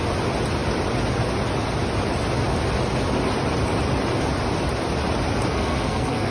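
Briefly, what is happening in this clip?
Heavy rain falling steadily on wet pavement: an even, unbroken hiss.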